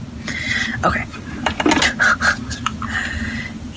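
Light, scattered clicks and taps of small craft items being handled on a desk as a button and a hot glue gun are picked up, with a soft spoken "okay".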